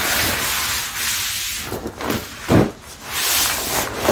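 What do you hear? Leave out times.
Fabric tablecloth rustling and swishing as it is pulled off a wooden table and gathered up, with a few soft thumps along the way.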